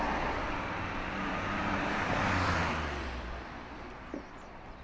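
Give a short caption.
A car driving past.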